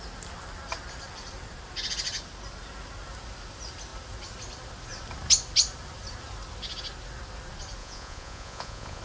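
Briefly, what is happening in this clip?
Outdoor summer ambience dominated by insects.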